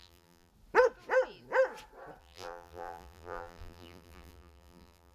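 A dog barks three times in quick succession, each bark dropping in pitch, then gives softer, quieter barks for a couple of seconds.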